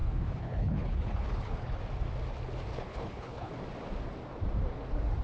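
Surf washing and breaking over rocks, a steady rushing hiss, with wind buffeting the microphone in a heavy low rumble.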